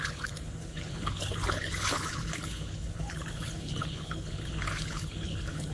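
Kayak paddling on calm water: the paddle dipping in, with scattered drips and small splashes over a steady low rumble.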